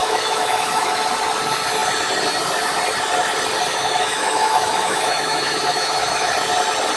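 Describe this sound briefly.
Steady rushing hiss with a faint steady whine: a coal fire burning under forced draft around the crucible of a small melting furnace.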